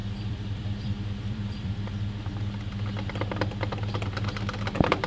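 Chevrolet Silverado pickup's engine idling steadily while a bottle of fuel additive is emptied into the fuel filler neck. From about halfway through there is irregular glugging and clicking as the liquid pours in, with one knock near the end.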